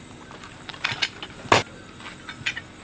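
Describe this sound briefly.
A few sharp knocks or clicks at irregular intervals.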